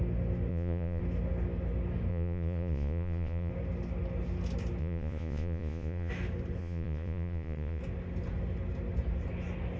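Diesel passenger train running along the line, heard from inside the carriage: a steady low rumble with a droning engine hum and faint ticks from the wheels and track. A brief higher-pitched sound comes about six seconds in.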